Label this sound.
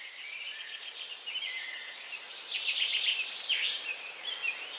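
birds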